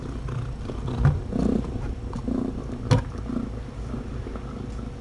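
Domestic cat purring close to the microphone, a steady low rumble, with one short knock about three seconds in.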